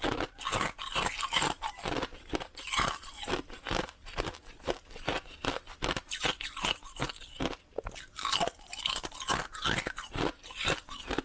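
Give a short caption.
Close-miked crunching of clear ice chunks being bitten and chewed, a dense, unbroken run of sharp cracks.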